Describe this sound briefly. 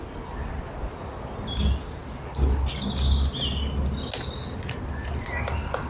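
Scattered sharp clicks and small cracks as a metal hive tool prises apart polystyrene Mini Plus hive boxes stuck together, with birds chirping a few times in the background.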